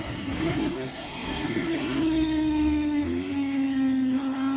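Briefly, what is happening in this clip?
Yamaha R6 inline-four race engine heard onboard at racing speed, its pitch climbing under acceleration and sinking through corners and braking, with a few sharp breaks in pitch at gear changes. A steady rush of wind noise lies under it.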